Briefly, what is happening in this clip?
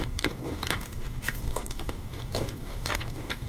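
Close-miked mukbang eating sounds.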